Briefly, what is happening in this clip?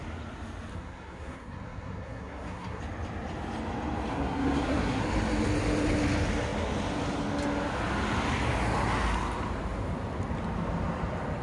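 Road traffic: several cars pass one after another, each one swelling up and fading away.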